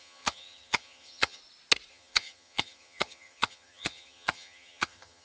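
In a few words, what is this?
shovel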